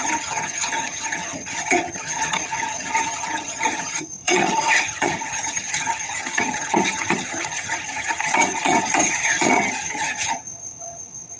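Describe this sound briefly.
A steel ladle stirs coconut milk in a stainless steel saucepan to dissolve milk powder, scraping and clinking against the pan.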